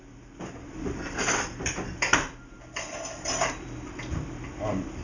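Kitchen clatter: a string of short clinks and knocks, like utensils and dishes being handled, most of them between about a half and three and a half seconds in.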